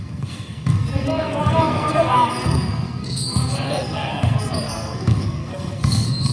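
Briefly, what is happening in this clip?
Basketball game on a hardwood gym court: the ball bouncing as it is dribbled, sneakers squeaking, and players' voices calling out, echoing in the large hall.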